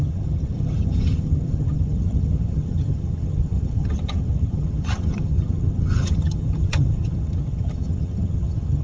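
Wind rumbling across an open microphone on a boat, with a faint steady hum underneath and a few short, light clicks and taps.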